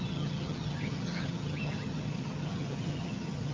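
An engine idles steadily with an even low throb, while birds chirp briefly above it.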